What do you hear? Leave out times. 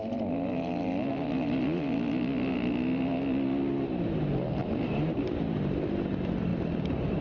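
Motocross bike engine heard from a camera mounted on the bike, revving hard, its pitch rising and falling over and over as the rider accelerates and backs off around a dirt track.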